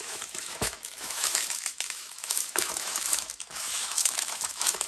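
Crinkling and rustling of a rolled diamond painting canvas and its paper wrapping being unrolled by hand. There is a soft thump about a second in.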